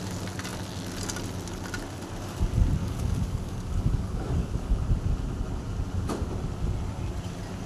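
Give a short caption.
Batasa-making machine running with a steady low hum, with scattered light clicks of hard gur batasa drops.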